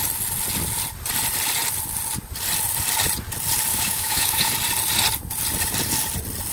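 Wood lathe running with a steady whine while a gouge cuts the spinning segmented wooden cylinder, the cut a continuous hissing shear as shavings peel off. The hiss is broken by several short gaps, about one every second or so.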